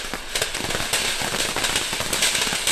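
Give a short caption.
Standard Fireworks ground fountain burning, spraying sparks with a continuous crackling hiss made of many fine pops.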